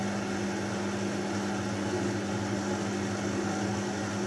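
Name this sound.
washing machine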